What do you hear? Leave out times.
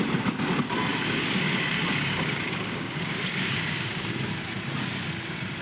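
Vande Bharat Express electric train set running past on the rails, a steady loud rumble of wheels on track with scattered clicks.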